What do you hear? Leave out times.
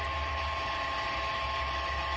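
Wilton model 2455 drill press running and drilling into a workpiece clamped in its vise: a steady mechanical whine of several tones over a low hum.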